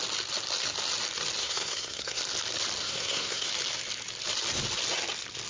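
Black plastic packaging crinkling and rustling as it is handled and picked open by hand, in irregular crackles that are loudest about four and a half seconds in.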